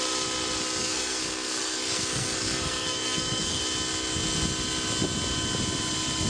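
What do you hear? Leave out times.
Align T-Rex 700 radio-controlled helicopter running under load as it lifts a towed model jet glider: a steady whine of motor and rotor holding several even tones, with irregular wind rumble on the microphone.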